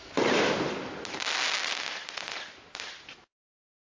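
Dynasty Goliath firework rocket bursting overhead: a sudden loud bang about a third of a second in, a second swell of noise about a second later, then a few sharp cracks. The sound cuts off suddenly near the end.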